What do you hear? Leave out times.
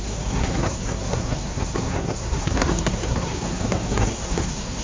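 Passenger train running along the track, heard from inside a moving coach.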